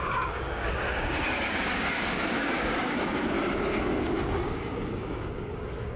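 Jet aircraft flying past overhead, a Boeing 727 airliner and a formation of three Northrop F-5 fighters: a loud, continuous rush of jet noise that slides lower in pitch midway and fades over the last couple of seconds.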